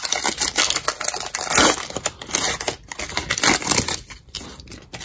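Foil wrapper of a trading-card pack being torn open and crinkled by hand: irregular crackling and tearing that thins out about four and a half seconds in.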